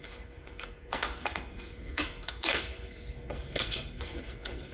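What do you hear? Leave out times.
A stack of crisp US $100 paper bills being flicked through and counted by hand: rapid papery clicks and rustling.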